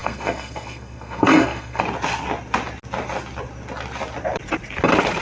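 Silicone spatula stirring thickening strawberry jam in a pan: irregular soft scraping strokes, with louder ones about one and a half seconds in and near the end. The jam is starting to reach its set consistency.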